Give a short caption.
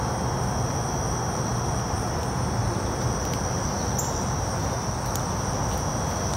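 A chorus of insects trilling.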